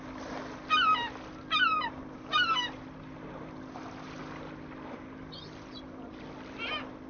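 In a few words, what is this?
bird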